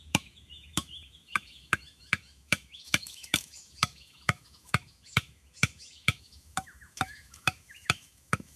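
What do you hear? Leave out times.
A wooden club striking the tops of bamboo stakes, driving them into the ground.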